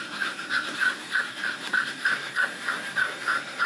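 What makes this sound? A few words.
model train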